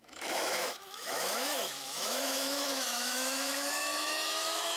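Sur-Ron Ultra Bee electric dirt bike pulling away hard under full power from its TORP TC1000 controller. A short hiss at the launch gives way to an electric motor whine that rises, dips briefly and then climbs steadily as the bike gathers speed.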